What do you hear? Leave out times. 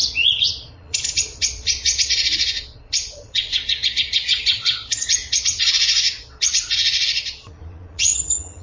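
Cucak cungkok, a leafbird, singing.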